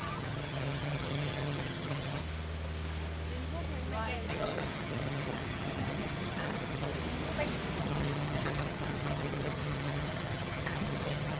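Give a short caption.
City street ambience.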